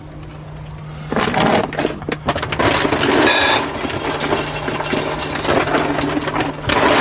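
A large plastic dog-food bag crinkling and rustling as it is handled, with dry kibble poured rattling into a metal dog bowl. The rustling starts about a second in, with the loudest burst near the end.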